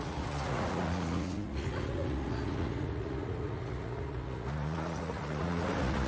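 SUV engine being driven hard, its note climbing twice: about half a second in, and again from about four and a half seconds in.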